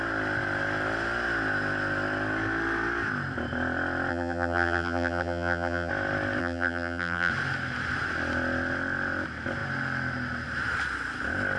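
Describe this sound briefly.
Enduro motorcycle engine running hard on a dirt trail, its pitch repeatedly rising and falling as the rider works the throttle and gears.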